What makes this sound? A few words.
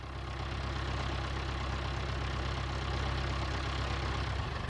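engine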